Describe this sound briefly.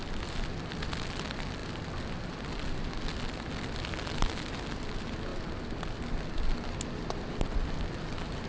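Heavy rain falling and pattering on surfaces, an uneven hiss that swells and dips.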